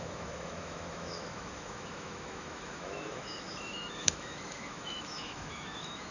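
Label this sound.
outdoor ambience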